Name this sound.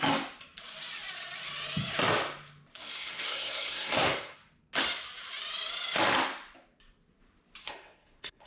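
cordless drill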